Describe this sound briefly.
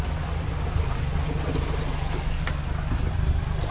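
Tour boat's outboard motor running steadily, a low rumble as the boat moves along the channel.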